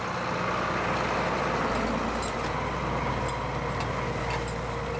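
Tractor engine running steadily at an even pace, with a low rumble and a few light clicks.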